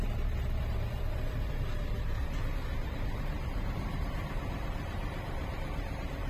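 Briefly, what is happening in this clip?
Saurer 10DM 6x6 army truck's diesel engine running steadily under way, heard from inside the cab.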